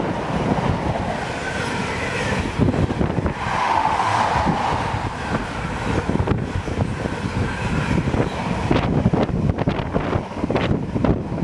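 Container freight train passing through a station at speed: a steady rumble of wagons with the clatter of wheels over the rails. The sharp clatters come thicker in the last few seconds.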